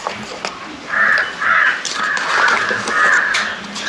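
A crow cawing in the background, a run of about five harsh caws starting about a second in.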